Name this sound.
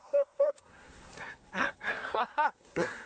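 skis on snow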